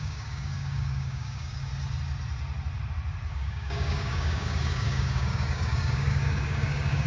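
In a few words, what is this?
snowmobile engine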